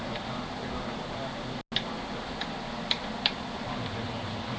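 Steady low room hum and hiss with a few light, irregularly spaced clicks, clustered a little after the sound cuts out for a moment about one and a half seconds in.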